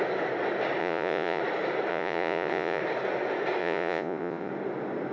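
Subway train running loud and steady in the station, a dense rumble of wheels on rails. About four seconds in, the high hiss drops away abruptly and a lower hum remains.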